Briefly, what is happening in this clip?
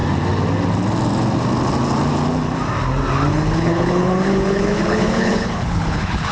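BriSCA F1 stock car's V8 engine revving hard, its pitch rising and falling again and again as the throttle is opened and lifted through the bends.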